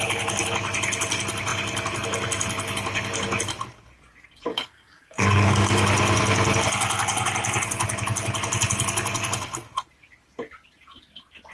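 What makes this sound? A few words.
sewing machine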